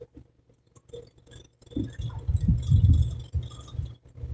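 Hands and a knife working a raw whole chicken on a plastic cutting board: faint clicks, then a run of soft thuds and knocks from about two seconds in.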